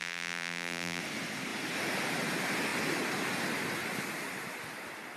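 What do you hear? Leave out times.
Sea waves breaking and washing up a pebble beach.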